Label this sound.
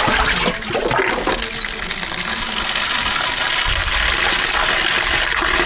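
running water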